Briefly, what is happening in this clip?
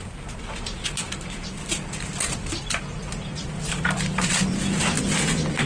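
Thin plastic hydrographic carbon-pattern transfer film and its masking-tape frame crinkling as they are handled.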